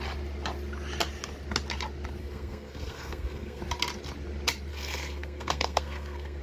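Plastic DVD cases and a disc being handled on a wooden floor: a run of irregular clicks and taps over a steady low hum.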